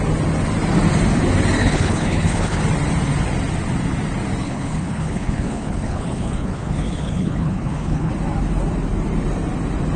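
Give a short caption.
Road traffic going by.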